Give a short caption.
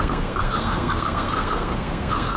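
Pen writing a line of words on a whiteboard: faint, short scratching strokes in quick succession.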